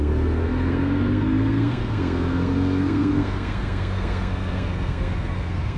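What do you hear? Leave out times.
Motorcycle engine running as the bike is ridden along, its pitch climbing through the gears and stepping down at gear changes.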